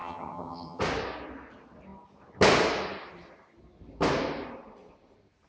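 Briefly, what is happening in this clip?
Hard hand strikes and slaps landing on a karateka's tensed body during a sanchin test.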